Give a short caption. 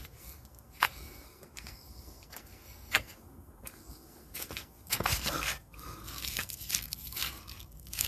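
Clear plastic wrap crinkling and tearing as it is cut and pulled off a cardboard box, in irregular crackles and rustles.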